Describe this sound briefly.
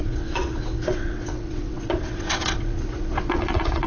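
Scattered metal clicks, clinks and scrapes of a screwdriver and pliers working electrical wires against a metal switch box, with a few sharper knocks, over a steady hum.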